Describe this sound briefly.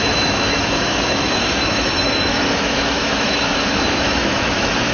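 Jet aircraft engine noise: a steady, even rush with a constant high whine.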